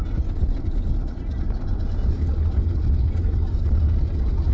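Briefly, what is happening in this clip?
Steady low rumble of road and engine noise heard inside a Kia Carens cruising on the road.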